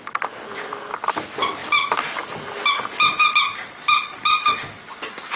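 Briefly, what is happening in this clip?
Squeaky dog toy being squeezed by boxer puppies.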